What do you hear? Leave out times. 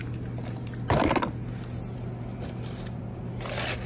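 Hands handling small toys and props.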